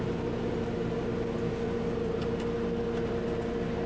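Steady mechanical hum at a constant pitch from equipment running in a food truck kitchen, with a few light ticks near the middle from the sandwich being handled.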